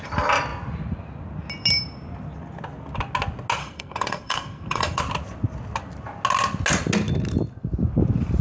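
Steel spanner clicking and clinking against the metal of a petrol generator's carburettor mounting as its nuts are worked loose. The sharp clinks are thickest in the middle, with a brief metallic ping about one and a half seconds in and duller knocks near the end.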